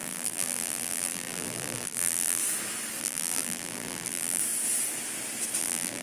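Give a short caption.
2 kW CNC laser cutter cutting 3 mm mild steel plate.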